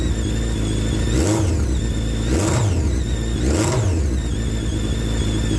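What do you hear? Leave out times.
2003 Suzuki Hayabusa's 1300 cc inline-four idling steadily while it warms up to temperature.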